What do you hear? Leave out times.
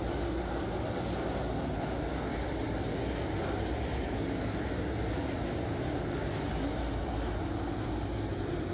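A field of dirt late model race cars running at racing speed, their V8 engines blending into one steady, loud din.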